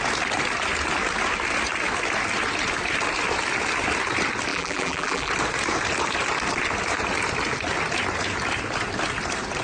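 A crowd applauding, many hands clapping together. The applause grows louder about two-thirds of the way through and thins out near the end.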